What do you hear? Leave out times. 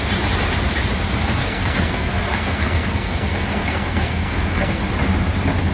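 A freight train rolls past: cars and wheels rumble on the rails, mixed with the low running of EMD diesel locomotives (three SD40M-2s and a GP40-3) shoving at the rear.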